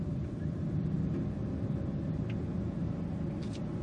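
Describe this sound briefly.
A car driving on a city road: steady low rumble of tyres and engine. It eases off as the car slows for an intersection.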